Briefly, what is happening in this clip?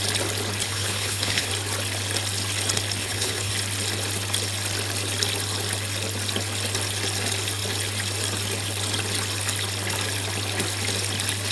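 Water trickling and splashing steadily down a tiered tree-stump garden water feature, pouring from a spout into a bowl and spilling on into the basin below. A steady low hum runs underneath.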